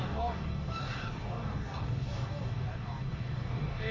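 People talking at a busy fish stall, voices coming and going over a steady low rumble.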